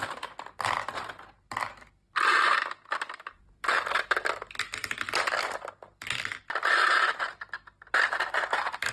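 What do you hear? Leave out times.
Hand scooping through a clear plastic tray of small pink balls.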